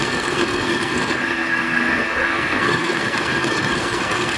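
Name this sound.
milling machine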